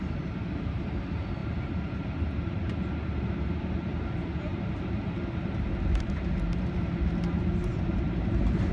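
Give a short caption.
Cabin noise of a Skymark Boeing 737-800 rolling along the runway and taxiway after landing: the steady run of the jet engines and the rumble of the airframe and wheels, heard from inside the cabin.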